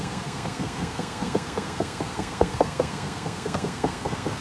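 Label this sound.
stick tapping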